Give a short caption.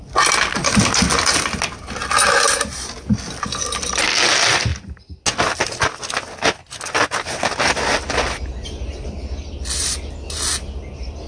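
Rusty hoist chain rattling and scraping as the old chain hoist is handled.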